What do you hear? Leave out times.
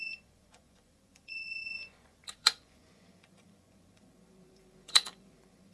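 Multimeter continuity tester beeping as its probes touch the new power switch's connections on the circuit board.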